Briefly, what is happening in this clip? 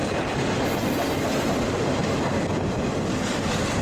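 Intermodal freight cars rolling past: a steady rumble and clatter of steel wheels over the rails.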